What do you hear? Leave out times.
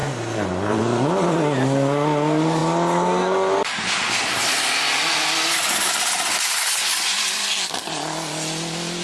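Lada rally car engines revving hard on a stage.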